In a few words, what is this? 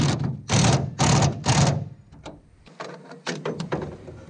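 power drill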